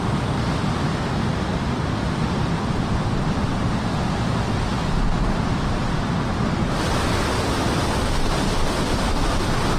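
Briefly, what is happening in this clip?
Steady rush of a waterfall pouring into a lake, a constant white-noise roar of falling water.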